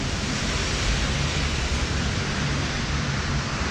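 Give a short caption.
Rain drumming on a clear plastic umbrella canopy overhead makes a steady hiss, with low city traffic rumbling underneath.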